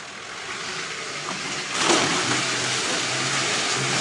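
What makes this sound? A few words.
4WD engine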